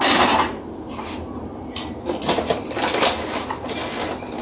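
Ceiling-fan parts being handled: a loud clatter about a third of half a second in, then lighter rustling and handling noises.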